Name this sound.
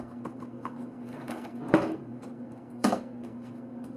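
laptop disassembly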